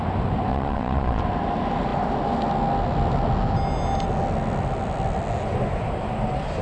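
Wind rumbling steadily on the microphone of a head-mounted camera, with a brief faint high beep about halfway through.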